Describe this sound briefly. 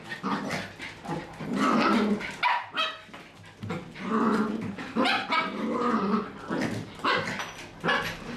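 Dogs barking and yipping over and over as they play together.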